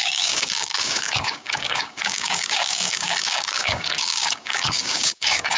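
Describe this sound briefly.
Brown giant panda chewing bamboo.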